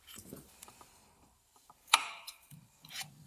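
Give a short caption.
A metal wrench being handled and fitted onto the hex of the accessory-belt tensioner: light scraping and rubbing.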